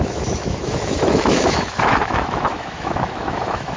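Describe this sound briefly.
Mumbai suburban electric local train running, heard from inside the coach by the open door: a rumble of wheels on rail with clicking over the joints.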